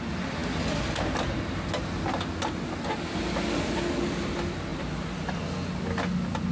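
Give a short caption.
Scattered clicks and knocks of parts and screws being handled as an amplifier is put back together.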